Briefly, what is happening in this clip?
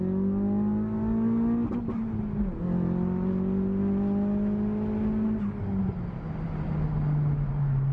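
Nissan S15 Silvia's turbocharged SR20DET four-cylinder heard from inside the cabin, its revs climbing steadily as the car accelerates.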